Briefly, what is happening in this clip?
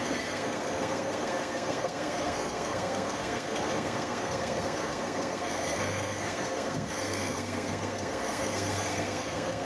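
Wood lathe spinning a wooden spindle while a hand-held gouge cuts into it: a steady mechanical whir with several held tones, under the hiss of the tool shaving the wood.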